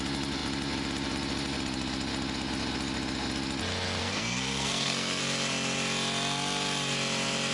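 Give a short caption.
Small petrol engine of a brush cutter running steadily while cutting tall grass.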